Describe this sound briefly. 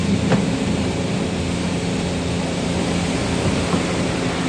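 Steady hiss with a low hum from the self-service car wash bay's equipment running.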